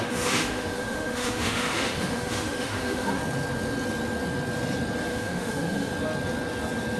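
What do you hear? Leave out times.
Richpeace laser cutting machine running: a steady hum with a high whine.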